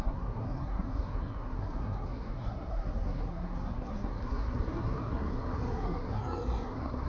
Pedro Moreno, Centro, León, Gto., Mexico - Calle Pedro Moreno, frente al Templo El Mezquitito durante el primer día de la fase 3 de COVID-19.
Pedro Moreno Street, in front of the El Mezquitito Temple during the first day of phase 3 of COVID-19.
(I stopped to record while going for some medicine.)
I made this recording on April 21st, 2020, at 2:36 p.m.
I used a Tascam DR-05X with its built-in microphones and a Tascam WS-11 windshield.
Original Recording:
Type: Stereo
Esta grabación la hice el 21 de abril 2020 a las 14:36 horas.
Guanajuato, México